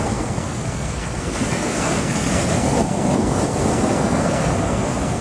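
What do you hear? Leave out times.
Sea surf breaking on a pebble beach.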